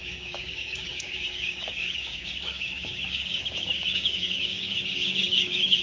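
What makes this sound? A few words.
ducklings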